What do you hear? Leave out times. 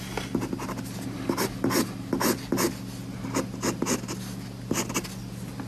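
An art pencil scratching across a paper sketch pad in short, irregular strokes as a drawing is shaded in, faint, over a steady low hum.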